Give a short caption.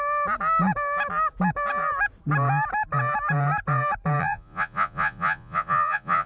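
Canada goose honks and clucks in a loud, rapid series, the calls breaking upward in pitch.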